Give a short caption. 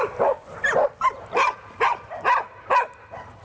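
Dogs barking and yipping repeatedly.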